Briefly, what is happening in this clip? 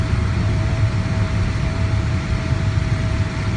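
Cabin noise inside a Boeing 777-200ER rolling out on the runway after touchdown: a steady low rumble from the wheels and engines, with a thin steady whine above it. It eases slightly as the airliner slows.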